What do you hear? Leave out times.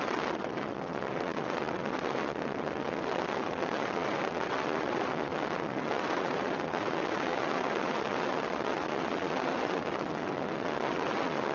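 Steady rush of wind buffeting a sunglasses camera's microphone as the rider descends at speed on a mountain bike.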